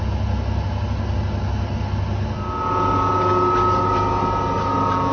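Lab room tone: a low steady rumble, then from about halfway a steady electrical hum with a few high whining tones from the lab equipment.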